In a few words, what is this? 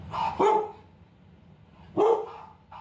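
dog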